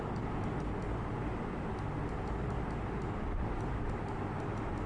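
Steady background noise with a low hum and faint scattered ticks: room tone in a pause between speech.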